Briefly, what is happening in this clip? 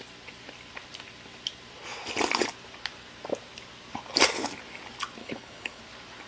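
Close-up eating sounds: chewing fried rice with many small mouth clicks.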